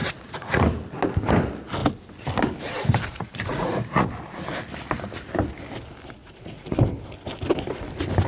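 Hard plastic interior door trim panel of a GMC Sierra pickup knocking and clicking against the metal door as it is worked onto the window ledge: an irregular series of sharp knocks, the loudest about a second in and about seven seconds in.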